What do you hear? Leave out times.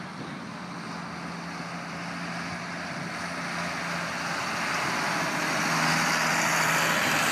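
Diesel engines of large farm tractors and a school bus driving past one after another, the sound swelling as each vehicle passes.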